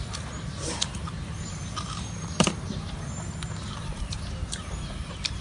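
Eating sounds of people chewing cakes: scattered mouth clicks and soft crunches, with one sharper click about two and a half seconds in, over a steady low rumble.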